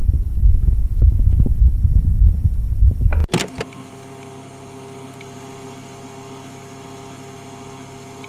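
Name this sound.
sound effects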